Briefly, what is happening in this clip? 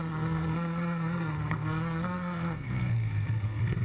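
ATV engine running steadily while riding.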